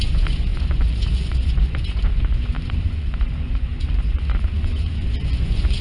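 Steady low rumble inside a car's cabin as it drives through deep powder snow, with scattered light ticks throughout.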